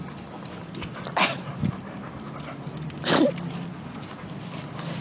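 Two dogs play-wrestling, with two short, sharp barks about two seconds apart, one near the start and one past the middle.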